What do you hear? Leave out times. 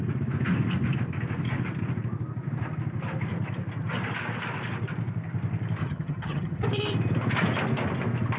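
Small farm tractor's diesel engine running with a steady low drone as it drives.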